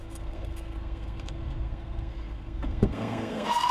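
Car engine running steadily, then the car pulling away with a rising engine note. A sharp knock comes about three seconds in, and a brief loud high squeal near the end.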